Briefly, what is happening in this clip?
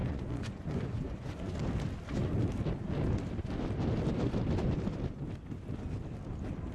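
Wind buffeting the camcorder's microphone.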